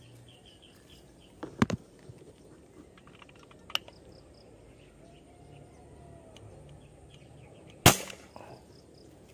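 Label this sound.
air gun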